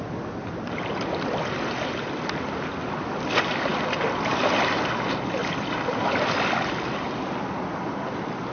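Seawater lapping and sloshing against a moored fishing boat's hull and the pier, swelling louder from about half a second in and surging unevenly, with a single sharp knock about three and a half seconds in.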